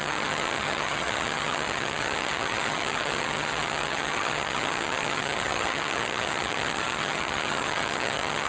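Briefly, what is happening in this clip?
Loud, steady static hiss that cuts in abruptly and runs on unchanged, with no speech or other sound over it.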